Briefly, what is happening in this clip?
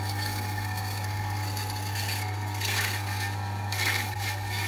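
Clicks and knocks of a square cocobolo pen blank being fitted and clamped in a metal four-jaw lathe chuck.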